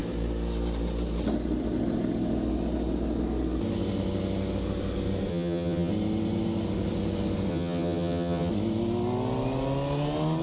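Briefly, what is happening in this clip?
Kawasaki ZX-6R sport bike's inline-four engine running under way.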